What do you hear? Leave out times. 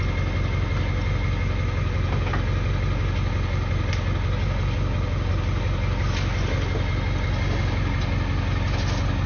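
Pickup truck engine idling steadily, with occasional knocks and clunks as heavy cardboard-boxed HVAC units are handled on its lift gate.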